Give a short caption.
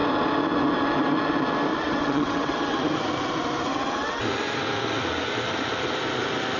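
Ryobi electric chainsaw cutting wood.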